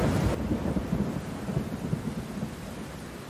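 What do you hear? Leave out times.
Thunder rolling over a steady rain-like hiss.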